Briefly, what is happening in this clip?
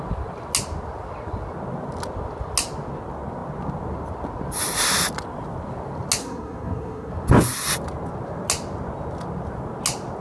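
An Axe body-spray aerosol can hissing in short sprays, several of them ending in a very loud burst.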